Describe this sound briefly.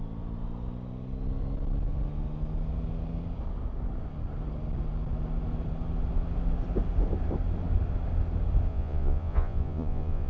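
Yamaha Tracer 9 GT's three-cylinder engine running on the move.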